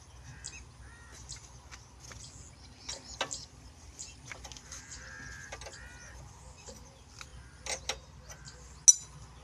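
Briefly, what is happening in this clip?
Scattered sharp metallic clicks and taps from hand work on the fuel injection pump of an old stationary Ruston diesel engine, over a low steady hum. Hens cluck in short runs in the background.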